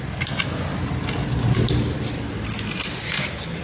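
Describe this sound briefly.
Scattered light clicks and ticks of metal tweezers and fingertips working black adhesive tape off a laptop's metal RAM shield.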